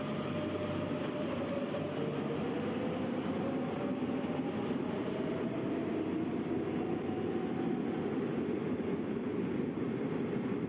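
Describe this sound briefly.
Madrid Metro Serie 7000 electric train pulling out and gathering speed, its traction motors giving a whine that slowly rises in pitch over the steady rumble of wheels on rail.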